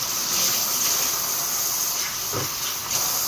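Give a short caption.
Dishes knocking and clattering in a stainless steel kitchen sink.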